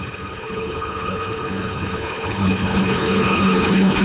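2TE116 twin-section diesel locomotive hauling a freight train, its diesel engines working under load with a steady hum and a thin higher whine. The sound grows steadily louder as the locomotive comes up alongside.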